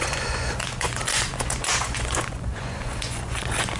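Thin clear plastic bag crinkling as it is handled and opened around a sprue of clear plastic model-kit parts, with a couple of sharper crackles a little over a second in and just under two seconds in.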